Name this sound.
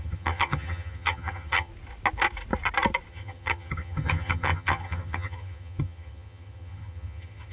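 wooden bridge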